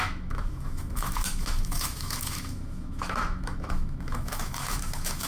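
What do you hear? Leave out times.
Thick plastic wrapping being torn and crumpled off small trading-card boxes by hand: irregular crinkling and crackling that goes on throughout.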